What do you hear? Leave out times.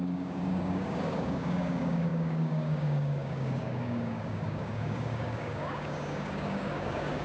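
Sports car engines running and revving.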